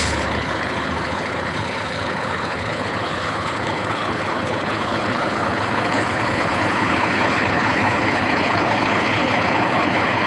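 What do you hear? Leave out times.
Volvo FH16 truck's 16-litre straight-six diesel idling steadily, heard close from around the chassis.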